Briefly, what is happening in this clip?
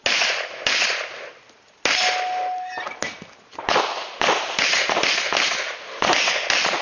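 Pistol shots fired in quick pairs and short strings, with brief breaks between strings, as a competitor shoots a practical-shooting course of fire. Each crack trails off in echo.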